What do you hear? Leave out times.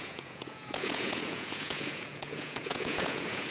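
Fireworks going off without a break: many irregular sharp bangs and crackles from rockets and aerial bursts, one after another.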